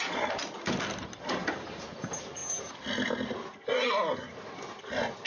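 Horse in its stable box making vocal sounds, amid a run of short knocks and clicks; about three and a half seconds in comes a short call that wavers in pitch.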